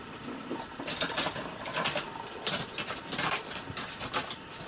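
A kitten's claws scratching and catching on a wooden bed frame as it climbs: faint, irregular scratches and taps, several in quick clusters.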